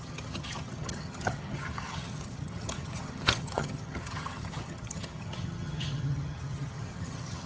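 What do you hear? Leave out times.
A bare hand squishing and mixing wet flour batter in a plastic bowl, making irregular sticky squelches and clicks over a steady low hum.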